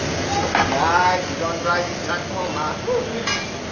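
Restaurant dining-room ambience: indistinct voices over a steady background hum, with a sharp clink about three-quarters of a second in and another about three and a half seconds in.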